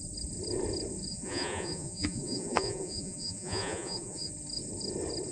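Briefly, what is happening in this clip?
Insects chirring steadily in a constant high-pitched chorus.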